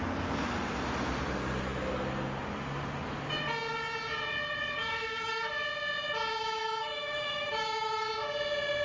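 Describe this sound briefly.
German fire engine's two-tone siren (Martinshorn), alternating steadily between a lower and a higher pitch.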